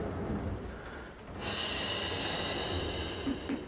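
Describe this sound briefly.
A woman breathing deeply and audibly through the mouth in a slow rhythm, with hissing exhales as she presses the Pilates reformer carriage out.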